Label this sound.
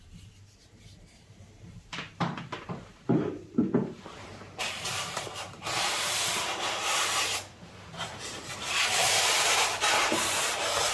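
styrofoam packaging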